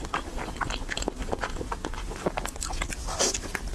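Close-miked eating sounds of biting and chewing a soft, powder-dusted pastry: a dense run of irregular wet mouth clicks and smacks, with a low steady rumble underneath.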